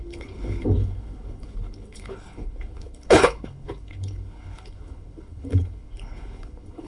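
Close-miked eating sounds: a person tearing a soft, sauce-covered malai chaap roll by hand and chewing, with small wet clicks. One short, loud burst about three seconds in is the loudest sound.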